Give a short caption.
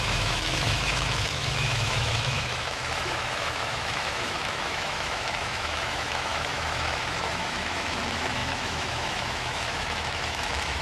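Morning glory stir-frying in a hot wok: a steady sizzle, with a few short knocks of the wooden spatula against the pan.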